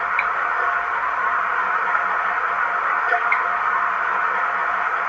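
Recorded Class 05 diesel shunter engine sound played by a model locomotive's DCC sound decoder, running steadily through a small loudspeaker that gives it a thin, bass-less sound, with a few faint ticks.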